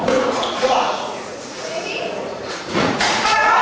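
Wrestlers' strikes and bodies hitting the ring mat: several sharp thuds echoing in a large hall, the last two close together about three seconds in, with a voice shouting near the end.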